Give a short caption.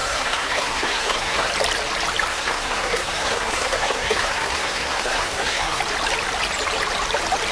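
Calm river water flowing: a steady, even babble with fine trickling splashes.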